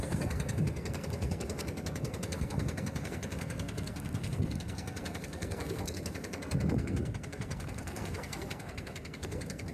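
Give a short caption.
Seawater lapping and sloshing among concrete breakwater blocks over a steady low rumble.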